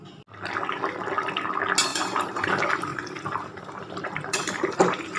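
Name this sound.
boiling curry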